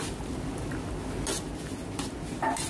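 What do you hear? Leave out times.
A spatula stirring a thick cream sauce in a nonstick pan.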